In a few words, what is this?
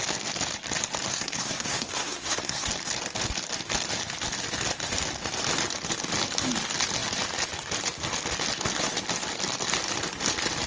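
chip bag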